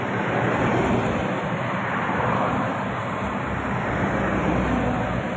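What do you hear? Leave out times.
Busy two-lane highway traffic: tour coaches, a truck and motorcycles pass close by one after another. Each pass-by swells and fades in a steady rush of engine and tyre noise.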